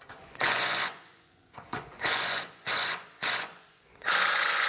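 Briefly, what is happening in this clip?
Cordless power ratchet running a nut down onto a sway bar end link: a series of short, uneven bursts.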